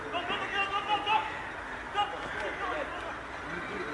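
Men's voices calling out across a football pitch, faint and broken into short shouts, over steady open-air background noise.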